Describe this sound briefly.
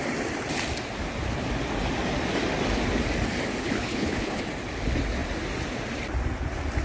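Small sea waves washing against a rocky, pebbly shore, with wind on the microphone.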